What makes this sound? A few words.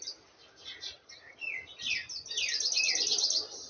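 bird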